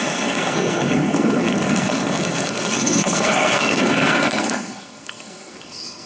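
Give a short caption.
RC rock crawler's electric motor and gear drivetrain whining steadily while it crawls, its tires grinding and scraping over rock.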